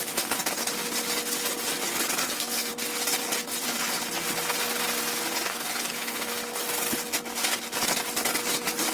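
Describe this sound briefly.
Large zip-top plastic bag of ice and salt being shaken and kneaded by hand, a dense rustling and crunching of plastic and ice in long spells broken by two short pauses.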